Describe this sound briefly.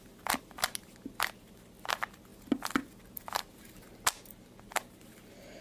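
Plastic Rubik's Cube being turned by hand: about fifteen sharp clicks and clacks at irregular spacing as its layers are twisted and snap into line.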